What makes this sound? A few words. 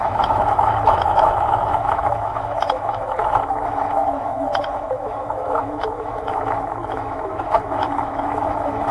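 vehicle motor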